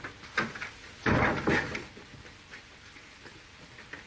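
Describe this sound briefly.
Scuffle of two people grappling against wooden boards.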